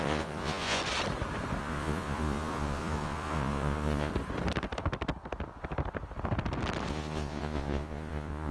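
Car travelling at highway speed: steady road and engine rumble with wind buffeting the phone's microphone in gusts, strongest about halfway through.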